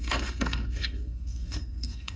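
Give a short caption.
Tarot cards being handled and shuffled in the hand.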